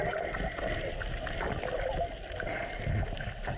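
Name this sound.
water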